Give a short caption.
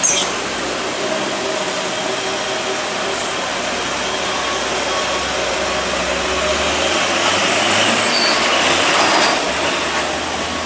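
Heavy rain hissing steadily on a wet road, with trucks and cars running past on the wet surface.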